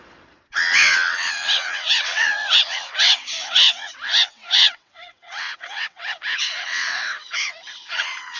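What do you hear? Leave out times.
Black-headed gulls calling.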